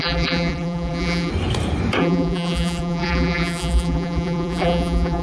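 A few faint metallic clicks and ticks from a hand-turned T-handle tap wrench and spring-loaded tapping tool as a tap chases threads in a pin on the lathe. Two clicks come right at the start, a sharper one a little after two seconds and one more near the end.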